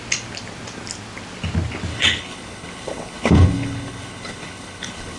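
Close-miked eating sounds of chewing fried chicken: scattered wet mouth clicks and lip smacks, with one sharp click about halfway through and a low thump a little after it.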